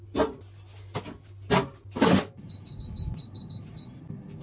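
Potato pieces knocking into a Cecotec air fryer's basket a few times. This is followed by a quick, even run of about eight short high beeps from the fryer's touch-control panel as its settings are tapped in.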